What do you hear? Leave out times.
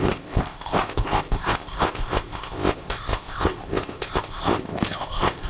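Close crunching of a person biting and chewing a slab of pink frozen ice: dense, irregular crackly crunches throughout.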